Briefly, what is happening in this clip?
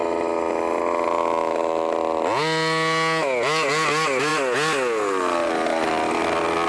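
26cc two-stroke gasoline engine of a 1/5-scale Redcat MT RC monster truck, revved up again and again in throttle bursts and dropping back to a lower steady run between them.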